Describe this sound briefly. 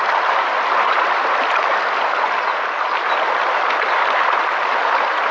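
Shallow stream running over rocks: a steady, even rush of water with no breaks or changes.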